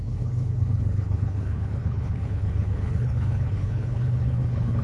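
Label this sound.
freight train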